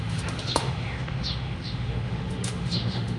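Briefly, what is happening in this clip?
Small birds chirping over and over in quick, short downward-sweeping notes, with a few warbled calls, over a steady low hum. A few sharp clicks come from kitchen scissors snipping green peppercorn stems.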